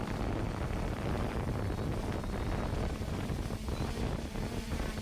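Steady rushing wind noise on the microphone of a 3DR Solo quadcopter's onboard camera, with the drone's rotor hum beneath.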